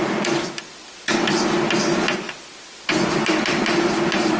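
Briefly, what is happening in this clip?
Chalk tapping and scratching on a blackboard as words are written. It comes in three spells, the last with a quick run of sharp ticks.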